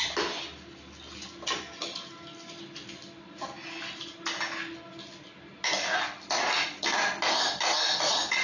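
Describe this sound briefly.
Steel spoon clinking and scraping against aluminium cookware as washed rice is scraped from a bowl into a pot of boiling water and stirred.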